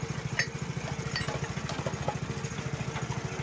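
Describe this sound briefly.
Motorized sugarcane juice crusher running steadily as it presses cane, its engine hum continuous.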